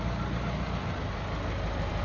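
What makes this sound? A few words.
truck engine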